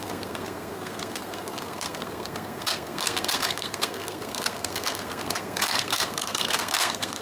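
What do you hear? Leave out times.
The plastic layers of a 5x5x5 V-Cube clicking and clacking as they are turned by hand, in quick runs of turns with short pauses between them.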